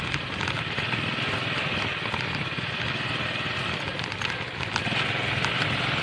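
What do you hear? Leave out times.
Motorcycle engine running while riding over a rough dirt track, with several surges of revving.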